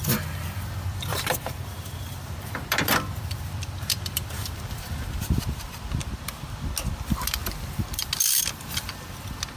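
Light metallic clicks and clinks of a spark plug socket and extension being turned by hand and handled as a spark plug is threaded into the engine, with a brief louder rattle near the end. A steady low hum runs underneath.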